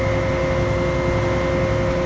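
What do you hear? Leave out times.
Crane engine and hydraulics running steadily under load, with a constant high whine, while the boom works a grapple saw holding a cut limb.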